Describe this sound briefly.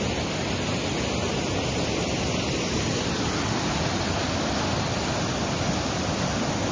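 Flood-swollen waterfall: a steady, loud rush of muddy floodwater pouring over rocks.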